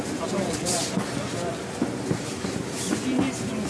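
Fight-arena background during an MMA bout: a low murmur with scattered faint shouts from the crowd or corners, and one sharp knock about a second in, with a few lighter knocks later, typical of strikes or footwork in the cage.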